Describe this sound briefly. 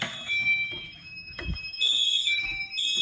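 Fire alarm notification appliances still sounding.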